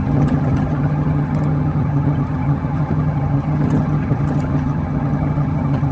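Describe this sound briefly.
Caterpillar C13 ACERT diesel engine of a 2006 MCI D4500CL coach, driving through an Allison automatic transmission, running steadily under way.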